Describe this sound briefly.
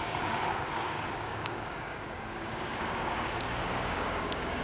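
Road traffic: cars passing on the street below, a steady rushing noise that swells, dips and swells again.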